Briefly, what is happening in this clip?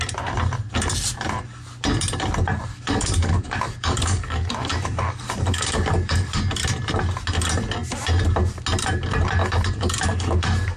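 Hand ratchet wrench clicking in quick, uneven runs as bolts are worked.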